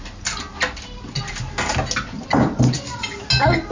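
Metal cutlery clinking and scraping against china plates during a meal: a scatter of short clinks, the loudest about halfway through.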